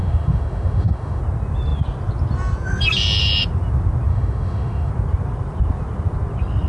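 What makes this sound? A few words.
red-winged blackbird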